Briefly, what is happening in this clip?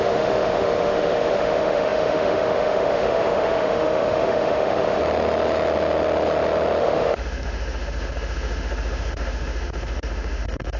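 Monarch gyroplane's engine running steadily, heard close up on board.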